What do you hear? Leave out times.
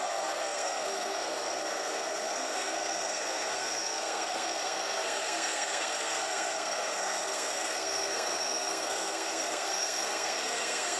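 Lockheed C-130H-30 Hercules' four Allison T56 turboprop engines running as the aircraft taxis: a steady propeller drone under a high turbine whine.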